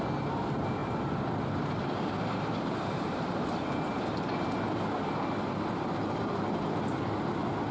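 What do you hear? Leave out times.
Steady noise of road traffic mixed with distant construction machinery, with no distinct single events.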